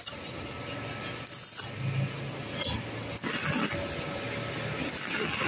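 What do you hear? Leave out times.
Stick (arc) welding rod crackling and sputtering as short tack welds are laid on thin-walled square hollow steel tube.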